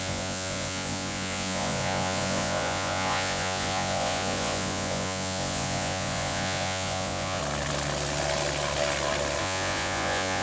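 BK 117 twin-turbine medical helicopter lifting off from a hover and climbing away: steady rotor and turbine noise, growing a little louder about two seconds in.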